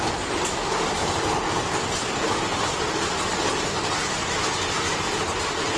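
Big Thunder Mountain Railroad mine-train roller coaster cars clattering along the track, a steady loud rattle of wheels and cars heard from on board.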